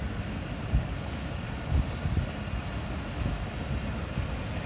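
Millat Express passenger coaches passing close by on the track: a steady rolling noise with a few low thumps from the wheels.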